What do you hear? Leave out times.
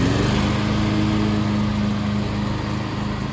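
John Deere X310 lawn tractor's engine running steadily.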